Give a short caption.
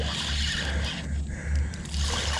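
Light water splashing and rustling as a hooked freshwater drum is fought in on a fishing rod, over an uneven low rumble.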